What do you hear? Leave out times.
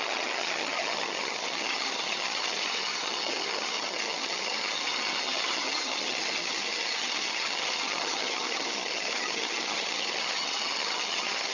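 Freight train passing through a station without stopping.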